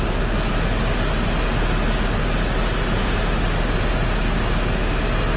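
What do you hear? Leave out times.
Tour helicopter in level flight, heard from inside the cabin: a loud, steady mix of turbine engine and rotor noise with a deep low rumble and faint steady whines above it.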